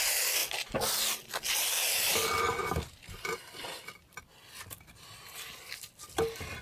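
Foam tile adhesive gun hissing as it sprays adhesive foam in a few long spurts for about two and a half seconds. Then concrete roof tiles are scraped and set down onto the foam, with one sharp knock near the end.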